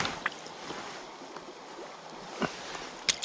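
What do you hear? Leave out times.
A small rainbow trout splashing in shallow creek water at the bank as a hand reaches in for it, over the steady rush of the creek.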